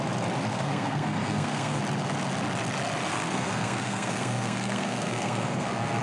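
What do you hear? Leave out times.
Several demolition derby cars' engines running loudly together, revving up and down.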